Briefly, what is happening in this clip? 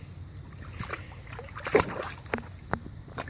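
Water sloshing and splashing in a plastic kiddie pool as a dog paws and noses at the bottom.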